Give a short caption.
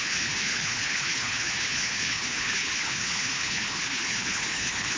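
Waterfall water rushing and splashing over a rock slope, a steady, even roar of white water.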